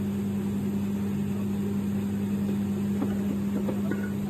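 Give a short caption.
Golf ball washing machine running: a steady electric motor hum under a constant wash of noise, with scattered light clicks of balls knocking together and against the steel trough.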